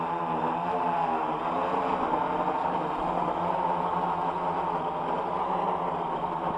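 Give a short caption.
AEE AP10 Pro quadcopter's propellers and motors buzzing in low, close flight: a steady hum whose pitch wavers slightly up and down as the drone manoeuvres.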